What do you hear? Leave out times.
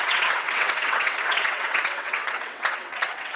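Theatre audience applauding.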